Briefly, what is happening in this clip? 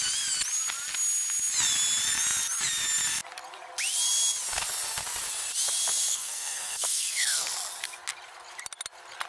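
Angle grinder with a thin cut-off disc cutting through a rusty steel saw blade.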